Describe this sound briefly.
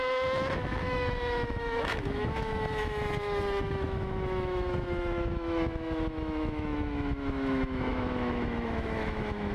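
Motorcycle engine held at high revs at speed.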